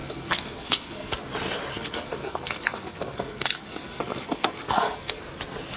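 Plastic-gloved hands tearing and picking meat off a boiled lamb's head, with many small wet clicks and crackles. Near the end a mouthful is taken and there is a louder stretch of wet chewing and lip smacking.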